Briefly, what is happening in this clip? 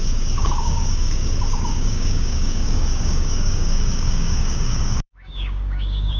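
Steady high-pitched insect chorus.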